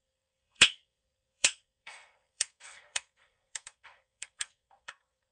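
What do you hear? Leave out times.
Small magnetic balls (neodymium ball magnets) clicking as they snap together.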